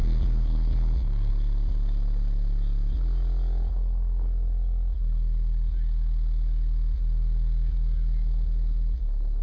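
Car-audio subwoofer system played at very high level: a deep, steady bass note with overtones, stepping to a new note every couple of seconds, with short clicks where the notes change.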